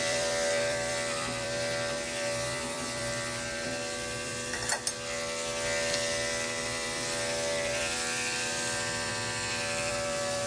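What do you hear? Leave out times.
Corded electric dog grooming clippers with a 1/4-inch snap-on comb guard, running steadily and cutting through a dog's coat.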